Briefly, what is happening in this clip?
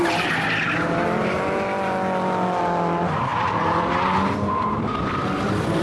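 Drift car's engine revving hard, its pitch rising and falling as the throttle is worked, with the tyres squealing and skidding as the car slides sideways.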